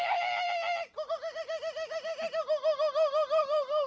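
A man's high, falsetto animal-like call, held on one note for about a second, then warbling quickly up and down, about six wobbles a second.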